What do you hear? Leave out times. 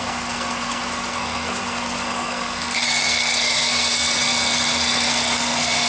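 Metal lathe running with a steady hum while a boring bar cuts a tapered centre hole in a spinning ash wagon-hub block.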